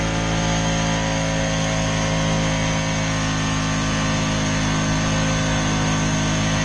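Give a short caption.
2003 SYM Wolf 125cc motorcycle engine running steadily at constant speed with all its engine oil drained, being run on purpose to see how long it lasts before it fails.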